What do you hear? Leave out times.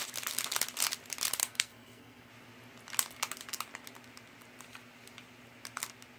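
Clear plastic bags full of plastic building bricks crinkling as they are handled.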